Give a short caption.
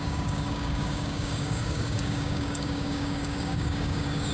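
Diesel engine of a truck-mounted crane running steadily: a low rumble with a constant hum.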